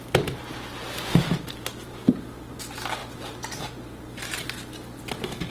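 Plastic lids being pressed and snapped onto plastic deli containers, a few sharp clicks about a second apart and then a quicker run of clicks and crinkles near the end.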